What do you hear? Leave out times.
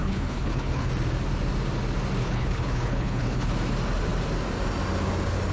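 Steady city street traffic at an intersection, with a city bus's engine running among passing cars.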